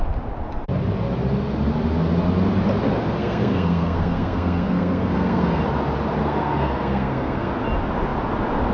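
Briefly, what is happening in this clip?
BMW F30's straight-six engine and road noise as the car is driven.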